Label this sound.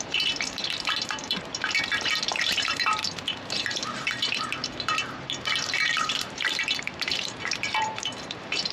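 knife peeling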